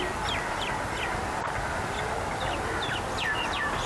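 Small birds chirping: many short, high chirps that fall in pitch, coming in quick runs over a steady outdoor hiss. A single sharp click sounds about one and a half seconds in.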